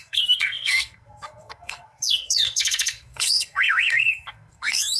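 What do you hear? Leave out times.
Male greater green leafbird (cucak ijo) singing excitedly, running through its repertoire of learned, mimicked phrases: a fast, varied stream of whistles, sweeping notes and rapid chattering trills, broken by short pauses.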